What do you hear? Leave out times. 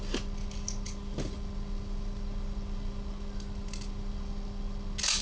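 Gloved hands handling a Panini National Treasures football card box: a few light clicks and taps.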